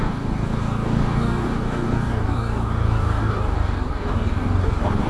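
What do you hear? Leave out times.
Motorcycle engine running as the bike is ridden along at low speed. Its note drops and picks up again several times with the throttle.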